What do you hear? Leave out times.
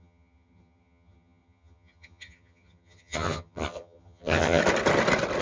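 Die-cast toy cars being handled and set down on a stone ledge: small clicks and knocks.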